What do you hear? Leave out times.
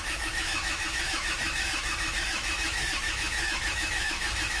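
Starter motor cranking a freshly rebuilt diesel car engine with a steady, even rhythm; the engine does not catch, and the tachometer stays at zero with the battery and oil warning lights on.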